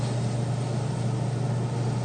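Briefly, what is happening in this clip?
Steady low hum in a home kitchen.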